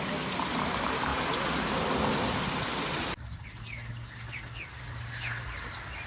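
A steady rushing hiss that cuts off abruptly a little over three seconds in. After it, small birds chirp several times over a low steady hum.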